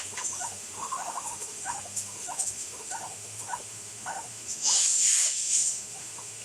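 A crowd of guinea pigs making many short squeaks and chirps. A louder burst of hissing noise comes about four and a half seconds in and lasts about a second, with a shorter one near the end.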